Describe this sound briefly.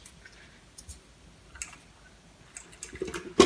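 Shiba Inu puppy eating dry kibble from a slow-feeder bowl: irregular clicks and clatters of kibble and bowl with chewing.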